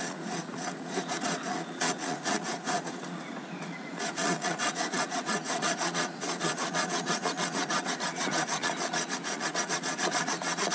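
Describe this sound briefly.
Silky Pocketboy folding saw cutting through a thin wooden pole with quick back-and-forth strokes.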